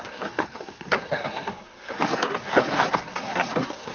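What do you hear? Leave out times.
Snow chain clinking and rattling in irregular bursts as it is fitted by hand onto a van tyre, with snow crunching.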